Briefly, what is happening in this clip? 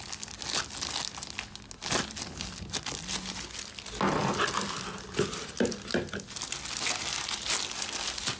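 Thin disposable plastic gloves crinkling as hands knead, pull apart and pack soft butter slime into plastic containers, with occasional sharp clicks and taps.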